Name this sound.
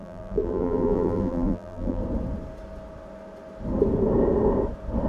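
breathing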